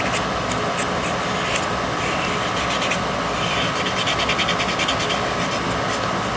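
A small paintbrush scratching and scrubbing along the painted plastic rim of a model railroad gondola car in quick, repeated strokes, working the paint back toward bare plastic. Under it runs a steady hum.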